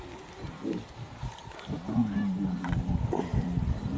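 Male lion growling low as he mounts a lioness to mate, the growl starting about two seconds in and carrying on in a pulsing run.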